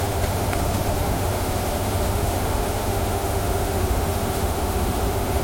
V Drago, Ribniška ulica, Maribor, Slovenia - corners for one minute
one minute for this corner: V Drago and Ribniška ulica, transformer
24 August 2012, 20:41